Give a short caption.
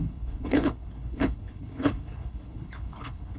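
Close-up chewing and wet mouth sounds of someone eating snow crab meat with rice, in irregular short clicks and smacks.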